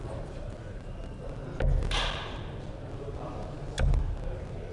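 Two darts striking a Winmau Blade 6 bristle dartboard, two sharp thuds about two seconds apart.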